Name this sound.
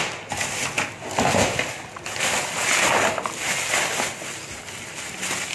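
plastic bag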